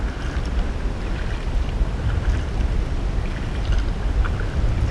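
Kayak paddle strokes: the blades dip and splash in calm water and drip between strokes, alternating sides, over a steady low rumble.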